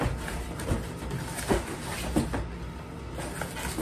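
Large cardboard box being pulled open by hand: scattered knocks and rustles of the cardboard flaps being worked loose.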